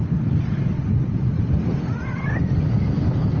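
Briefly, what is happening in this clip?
Motorbike on the move: a steady low rumble of engine and wind buffeting the microphone.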